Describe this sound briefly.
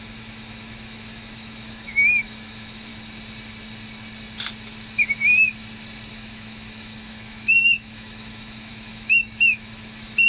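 Steady hum and hiss of a lit glassblowing bench torch setup.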